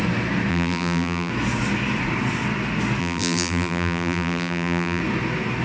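Steady low hum of room noise, with a few faint light clicks and clinks, the clearest a little before the middle, from a dog moving about on a tiled floor near its metal food bowls.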